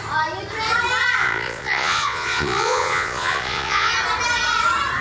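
Many young children talking and calling out at once, a steady jumble of overlapping voices with no single speaker standing out.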